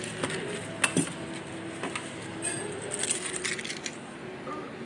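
Light clicks and clinks of small hard objects being handled: a few separate clicks in the first two seconds, then a short run of rattling clinks about three seconds in.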